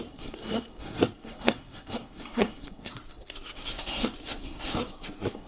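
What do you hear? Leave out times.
Crunching and chewing of a frost-coated block of ice, bitten close to the microphone: many quick crackling crunches packed closely together, bite after bite.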